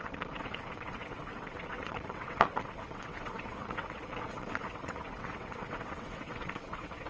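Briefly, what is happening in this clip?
Clam knife-cut noodle soup at a rolling boil in a wide pot: steady bubbling, with a few sharp clicks along the way.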